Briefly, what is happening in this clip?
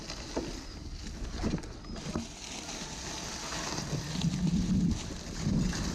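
Mountain bike rolling over a bumpy grassy forest track: tyres swishing through the grass and the bike rattling over the ground.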